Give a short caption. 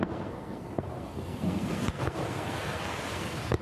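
Aerial firework shells launching and bursting.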